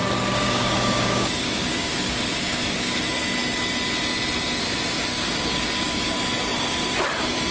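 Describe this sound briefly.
Kodak Magnus 400 thermal CtP platesetter running, its plate drum spinning with a steady mechanical hum and several held tones over a rushing noise.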